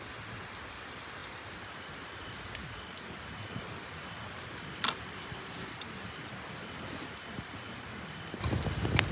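A cricket trilling on one high, steady note in stretches of a second or two, with scattered sharp clicks, one louder click about halfway. Near the end a louder spell of rustling and clicking begins.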